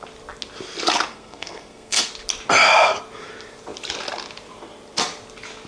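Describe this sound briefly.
A man drinking from a squeeze sports water bottle: scattered short swallows and mouth noises between breaths.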